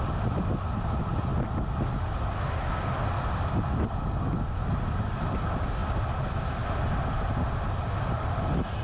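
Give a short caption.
Wind rushing over a handlebar-mounted action camera's microphone as a road bike rides at about 55 km/h, with the tyres humming on asphalt.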